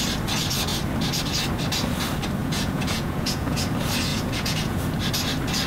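Felt-tip marker scratching across a large sheet of paper in quick, uneven strokes as words are hand-lettered; faint.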